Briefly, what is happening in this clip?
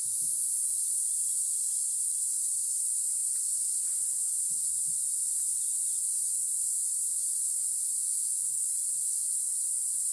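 Tropical jungle insect chorus: a steady, high-pitched drone that holds without a break.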